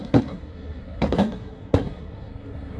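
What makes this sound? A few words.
firework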